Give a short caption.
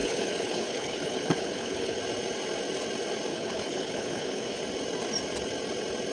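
Butane gas torch burning with a steady hissing roar, starting abruptly as it lights.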